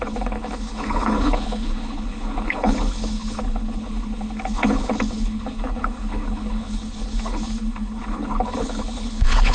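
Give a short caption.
Outboard motor running steadily at low speed, with water splashing and slapping against the hull in irregular spurts.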